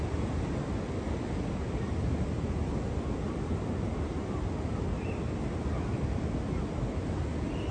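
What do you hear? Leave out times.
Steady rush of turbulent water churning below a dam's outflow.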